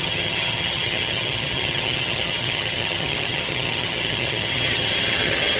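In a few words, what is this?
table saw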